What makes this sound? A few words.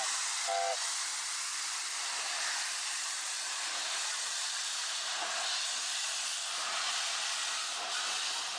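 steam locomotive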